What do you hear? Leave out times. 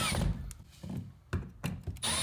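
Drill/driver driving screws to fasten the new GFCI outlet in place, in several short runs, each with a motor whine that rises and falls in pitch.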